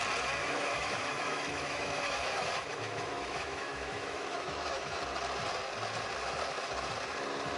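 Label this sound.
blender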